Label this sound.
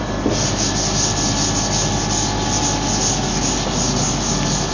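chalkboard eraser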